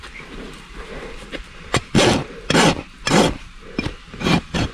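A hoof rasp drawn across a horse's hard, bare hoof in about five short strokes, starting about two seconds in after a sharp click, taking down the side of the hoof that sits higher to level it.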